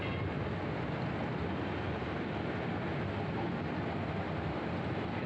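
Jacuzzi jets running: a steady, even rush of pump and bubbling, churning water.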